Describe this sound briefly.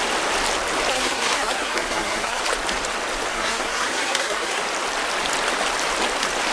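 A fast, shallow river rushing over a rocky, cobbled bed in a steady wash of water noise.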